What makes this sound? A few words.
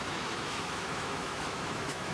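egg whisking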